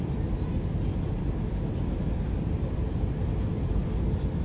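Steady low rumble of airliner cabin noise inside an Airbus A321-231 descending on approach: its IAE V2500 engines and the airflow over the fuselage, with a faint steady hum near the top.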